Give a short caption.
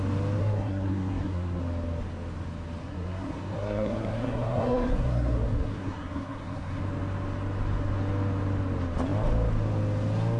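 Toyota 86's 2.0-litre flat-four engine under way, its revs rising and falling several times.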